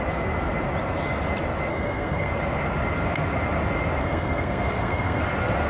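Distant Boeing 737 jet engines running at takeoff power as the airliner starts its takeoff roll: a steady rumble with a thin high whine. Faint bird chirps and one sharp click about three seconds in.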